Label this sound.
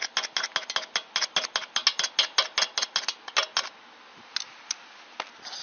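metal tapping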